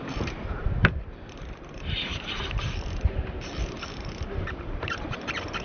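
Ultralight spinning reel working under load while a hooked fish is fought: the reel's gears and clicking ratchet run in repeated short spells over a low background rumble.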